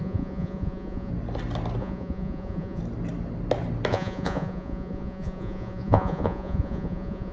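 Red plastic spoon scooping from a clear plastic tub, with a few scattered light clicks and taps as it scrapes and knocks against the tub, over a low steady hum.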